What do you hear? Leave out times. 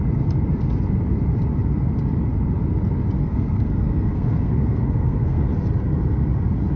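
Steady cabin noise of a Boeing 737-8 MAX on final approach, heard from a seat over the wing: a deep, even rumble of airflow and the CFM LEAP-1B turbofans, with a faint steady high whine running through it.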